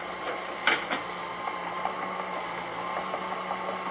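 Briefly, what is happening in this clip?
Hitachi EX120 hydraulic excavator's diesel engine and hydraulics running under working load, the note shifting up and down as the arm and bucket move.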